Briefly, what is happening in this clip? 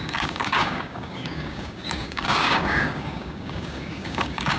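Dry red dirt being crumbled and squeezed by hand in a basin: three gritty rushes of crumbling with scattered sharp clicks between them.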